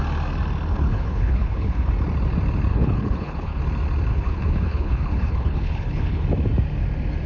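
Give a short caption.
Diesel bus engines running: a Mercedes-Benz Citaro city bus pulling in to the stop and coming to a halt while another bus idles close by, with a steady low rumble throughout.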